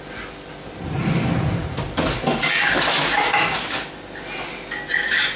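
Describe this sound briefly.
Dishes and metal utensils being handled: a dull rumble.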